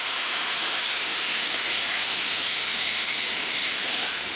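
Tap water poured in a steady stream from a metal bowl into a large wok of stir-fried beef, splashing into the pan; the pour eases a little near the end.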